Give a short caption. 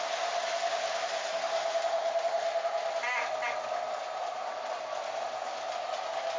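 Toy electric train running on a layout with tubular track: a steady motor whir and wheel hum.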